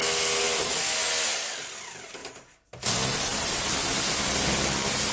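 Handheld electric power tool running at full speed with a high whine, then released and spinning down about one and a half seconds in. It is triggered again about two and a half seconds in and runs steadily until it cuts off near the end.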